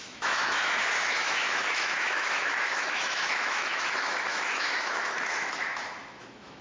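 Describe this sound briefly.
An audience applauding.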